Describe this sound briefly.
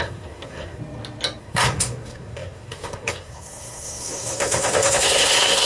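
A few clicks and knocks of a lathe chuck being tightened with its chuck key.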